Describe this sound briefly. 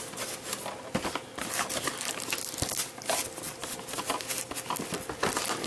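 Plastic shrink-wrap being torn and crinkled off a boxed Blu-ray set: irregular crackling with a few sharper rips.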